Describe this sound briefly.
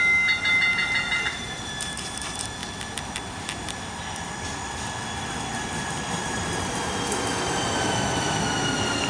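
Siemens S70 (TriMet Type 5) light rail train braking into a stop.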